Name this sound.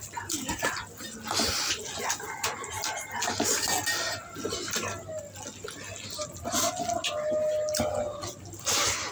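rooster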